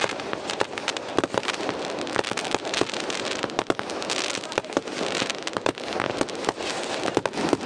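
Consumer fireworks going off: many sharp, irregular pops and crackles, several a second, over a steady crackling hiss as glittering shells burst.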